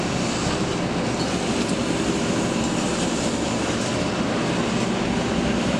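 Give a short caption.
Large crawler excavator at work in demolition: its diesel engine runs hard under hydraulic load while the demolition grab crushes and tears at concrete. Rubble clatters and crunches constantly, with no let-up in the noise.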